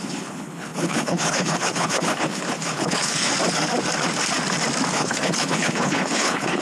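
Hand saw cutting through a dead branch in quick back-and-forth strokes, starting about half a second in.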